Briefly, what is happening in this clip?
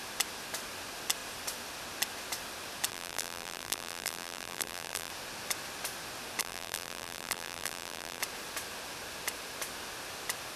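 Sperm whale echolocation clicks picked up by a deep-water hydrophone.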